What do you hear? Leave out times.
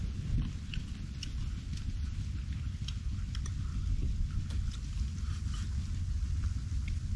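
Two people eating grilled fish with chopsticks: scattered faint clicks and chewing over a steady low rumble.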